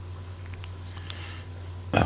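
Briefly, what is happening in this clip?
Steady low hum with a few faint short clicks.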